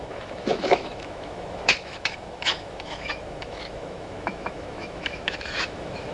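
Bricks and tools clinking and knocking in about a dozen irregular sharp strikes, some with a brief ring, over steady background noise: brickwork being handled as the tower's construction begins.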